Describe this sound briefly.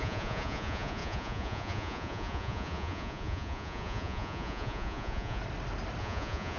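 Krone Vario Pack 1800 round baler and its tractor running steadily, picking up and pressing hay into a bale.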